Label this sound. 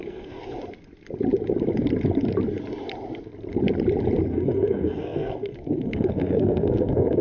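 underwater water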